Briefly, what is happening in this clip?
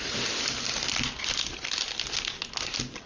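Plastic chocolate-bar wrappers crinkling as they are handled and set down.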